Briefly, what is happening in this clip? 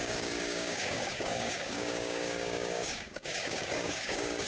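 Handheld power tool cutting out brickwork and render from a house wall, running in repeated short stop-start bursts with a buzzing drive note.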